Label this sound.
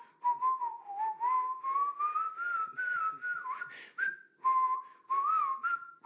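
whistling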